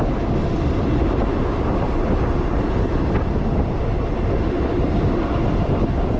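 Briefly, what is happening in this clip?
Juiced HyperScrambler 2 electric motor whining under way, its pitch rising and falling with speed, under heavy wind noise on the microphone.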